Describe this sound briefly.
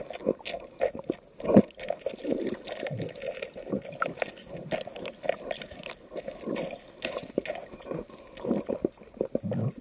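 Muffled underwater gurgling and sloshing, heard through a camera held under the water, with irregular dull knocks and a few louder thumps scattered throughout.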